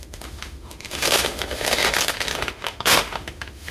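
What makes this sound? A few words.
wrapping paper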